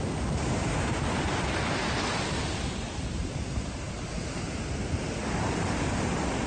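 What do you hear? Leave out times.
Ocean surf breaking and washing up a sandy beach.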